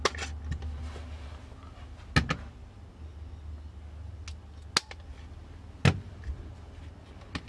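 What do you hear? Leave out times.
Scattered clicks, taps and short clatters of clamps and wooden knife-handle scales being handled and set down on a workbench, with a couple of busier bursts of clatter. A low steady hum runs underneath.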